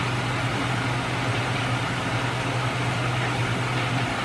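Homemade magnet engine running on a small 12 V electric motor, its crankshaft and flywheel spinning with a steady mechanical whir over a low hum.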